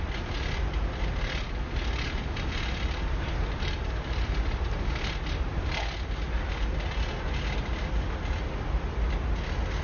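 Wind buffeting the microphone: a steady, rumbling roar with gusty surges of hiss.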